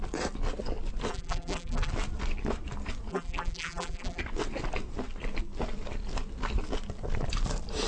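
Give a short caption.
Close-miked biting and chewing of whole shell-on prawns: a dense, unbroken run of wet crunches and clicks as the shells crack between the teeth.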